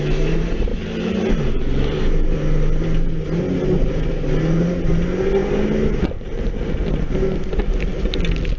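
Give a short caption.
Banger race car's engine heard from inside the stripped-out cabin, its revs rising and falling in steps as it drives on a dirt track, with frequent knocks and rattles from the bare body shell.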